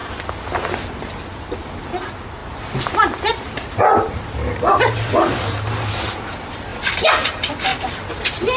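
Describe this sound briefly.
Rottweiler barking and whining.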